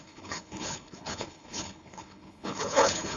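Soft rustling of paper and items being handled and shuffled on a cabinet shelf, getting louder about two and a half seconds in.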